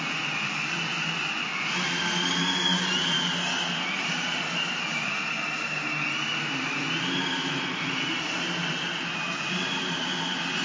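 Crack Yak 55 model plane's small electric motor and propeller whining in flight, the pitch stepping up and down over and over as the throttle is opened and eased.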